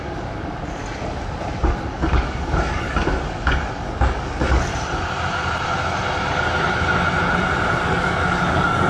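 Electric street tram passing close by, with the clatter of its wheels: a run of about eight sharp knocks over a low rumble, then a steady high whine that grows louder as it draws near.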